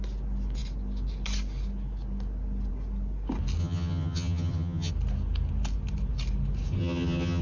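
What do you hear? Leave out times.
Paper sticker being handled and peeled off its backing sheet: scattered crisp paper crackles and clicks.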